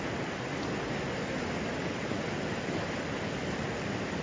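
Steady rush of a mountain river's flowing water: an even, unbroken noise with no distinct events.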